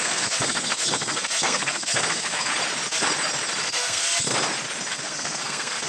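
Stick (arc) welding on 1x1 square steel tubing: the arc crackles steadily, with a few short breaks.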